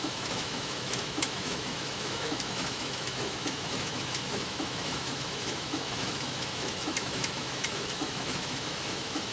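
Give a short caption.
Steady hiss of rain-like noise, dotted with small scattered ticks.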